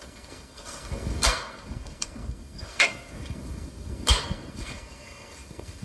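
Metal-on-metal clanks and knocks as steel stock clamped in locking pliers is worked in a sheet-metal slip roll: about four sharp knocks spread over several seconds.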